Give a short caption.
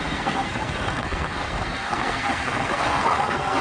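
Road and wind noise heard from inside a car moving at speed.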